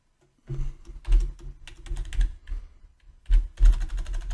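Typing on a computer keyboard: rapid key clicks in three bursts with short pauses between, starting about half a second in.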